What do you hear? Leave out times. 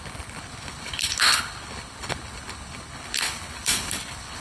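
Sharp clicks and taps of small plastic containers and add-ins being handled and set into glass trays, about seven of them spread out.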